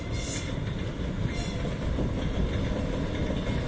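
Freight train with an electric locomotive rolling past: a steady low rumble of wheels on the rails.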